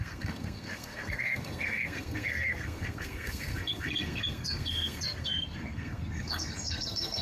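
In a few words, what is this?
duck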